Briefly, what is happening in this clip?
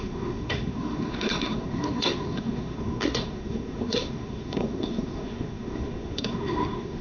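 Sharp light clicks and taps of 3D-printed plastic model parts being handled and pressed together, about eight at irregular intervals over otherwise quiet room tone.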